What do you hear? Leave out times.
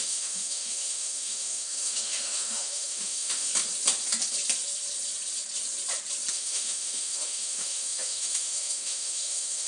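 Kitchen faucet running into a stainless steel sink with a steady hiss. Repeated sharp splashes break through it as a blue-and-gold macaw flaps its wings in the water.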